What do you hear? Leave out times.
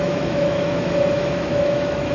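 Steady hum with a high tone from a stationary 117-series electric train's auxiliary equipment idling, pulsing slightly in an even rhythm.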